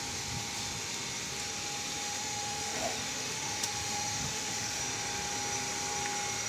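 Steady drone of thermal power plant machinery, an even rushing noise with a constant whine running through it.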